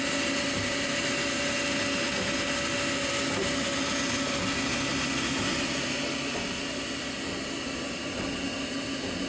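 Dremel 3D printer running a print: a steady mechanical whir and hum from its motors and fans with several steady tones, a little quieter in the second half.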